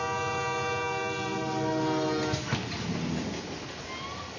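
A horn sounds one steady blast of several tones at once for about two and a half seconds, then gives way to a steady rushing rumble.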